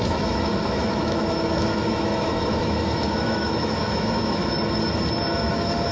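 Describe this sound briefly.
Tigercat LX870D feller buncher running steadily, heard from inside its cab as the machine works a tree on a steep slope.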